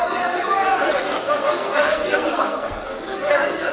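Several voices talking and calling out at once, the chatter of people around a wrestling mat.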